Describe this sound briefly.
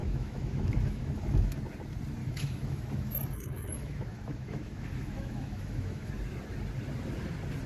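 Low, steady rumble of a car's engine and tyres heard from inside the cabin as it crawls through town traffic, with a few sharp clicks or knocks.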